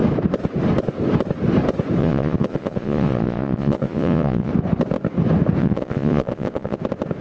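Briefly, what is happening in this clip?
Absolute Fireworks Kraken 109-shot barrage cake firing in rapid succession.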